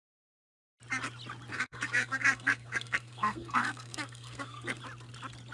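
Flock of domestic ducks quacking over and over, starting about a second in, with a steady low hum underneath.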